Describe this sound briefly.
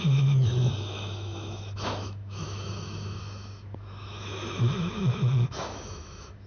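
A sleeping Labrador retriever snoring.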